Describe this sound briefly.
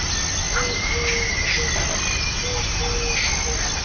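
Wild birds calling.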